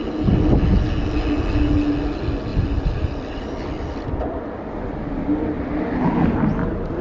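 Wind rushing over the microphone and tyre noise from a mountain bike rolling along an asphalt road, a steady, even rush with a low rumble.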